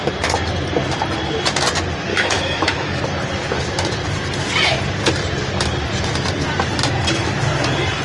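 A plastic cup knocking and scraping against a stainless-steel basin as a thick mash is stirred and worked by hand, in irregular clicks and taps, over a steady low hum.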